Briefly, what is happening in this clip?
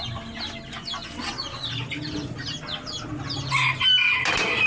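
Chickens clucking steadily in the background, with sharp knocks and clicks from the air cooler and float valve fitting being handled during the fitting.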